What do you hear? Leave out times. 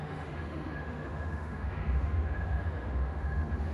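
Steady low rumble and hum of a large, crowded indoor room, with a thin steady whine above it and faint voices in the background.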